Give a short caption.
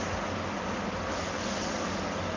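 Steady background noise: an even hiss with a low hum under it, holding level, with no distinct events.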